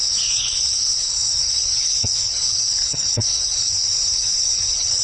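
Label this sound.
insect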